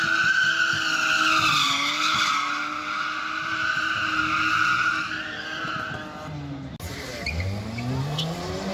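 Car drifting around cones: the tyres squeal in one long, slightly wavering screech over an engine held at steady high revs. After an abrupt cut about six and a half seconds in, another car's engine revs up and down as it comes down the course.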